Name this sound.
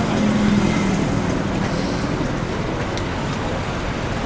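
traffic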